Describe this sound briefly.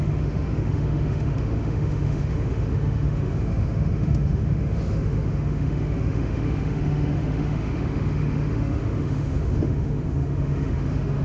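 Mercedes-Benz truck's diesel engine running steadily under light load, heard from inside the cab while driving slowly, with tyre and road noise.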